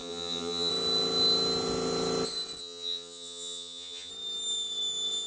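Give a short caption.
High-speed engraving handpiece whining steadily at a high pitch as its bur grinds into a glass vase, the pitch dipping slightly now and then.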